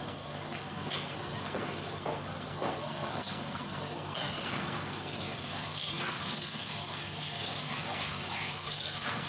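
Food sizzling in a pan on a gas hob, the sizzle starting about halfway through and growing. It follows a few light clicks and knocks of pans and utensils.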